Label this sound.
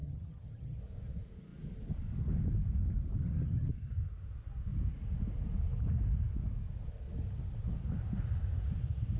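wind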